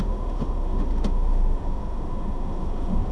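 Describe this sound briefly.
Car heard from inside the cabin on a dirt road: a steady low engine-and-road rumble with scattered clicks and rattles over the rough surface.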